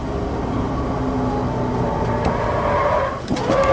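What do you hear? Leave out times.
Ford Mustang on track, engine note falling as the car slows hard.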